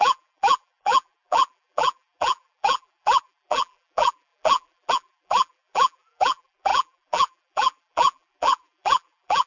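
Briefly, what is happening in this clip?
White-breasted waterhen call played back as a bird-trapping lure.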